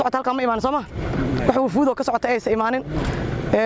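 Speech: a woman talking, with a low rumble beneath her voice.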